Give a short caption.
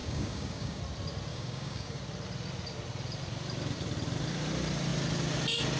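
Road vehicle driving along a paved road.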